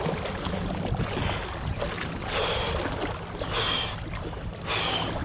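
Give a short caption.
Wind rumbling on the microphone and water rushing past a kite foil board as it rides.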